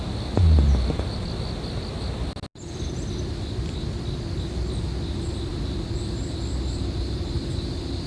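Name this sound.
insects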